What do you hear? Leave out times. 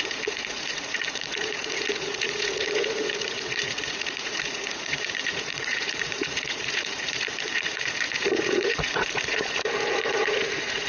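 Underwater sound of a coral reef picked up by a submerged camera: a steady fine crackling and hiss.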